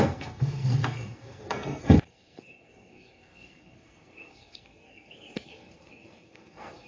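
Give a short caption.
A door being swung and bumped.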